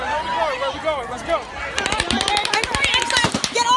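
Long burst of rapid automatic gunfire starting about halfway through, the shots coming in quick succession, with panicked voices of a crowd before and under it.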